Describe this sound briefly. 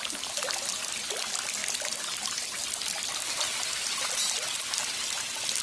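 Steady trickle of running water.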